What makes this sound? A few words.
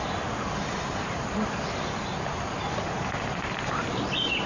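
animal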